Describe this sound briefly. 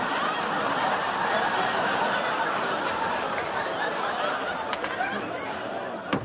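Studio audience laughing, a long wave of laughter that slowly eases off.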